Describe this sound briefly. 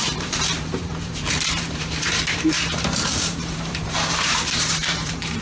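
Gift wrapping paper rustling and crinkling in irregular bursts as a wrapped box is handled and opened.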